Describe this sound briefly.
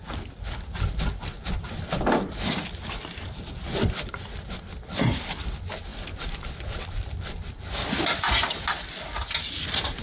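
Scattered small clicks, scrapes and rustles of nitrile-gloved hands working a metal AC line into its spring-lock coupling.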